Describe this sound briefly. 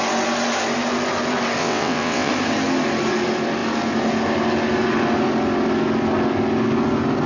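Two G-body drag cars, a white Chevrolet Monte Carlo and a maroon Oldsmobile Cutlass, launching and running at full throttle down a drag strip. The loud engine note climbs and drops several times as they shift.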